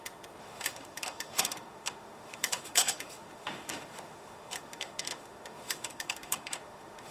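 Irregular small metallic clicks and taps of a spanner working at the self-locking nylon-insert nut that holds a bicycle's brake to the frame.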